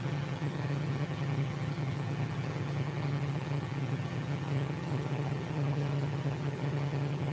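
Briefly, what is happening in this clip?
Forklift engine idling steadily: an even, low hum with no change in speed.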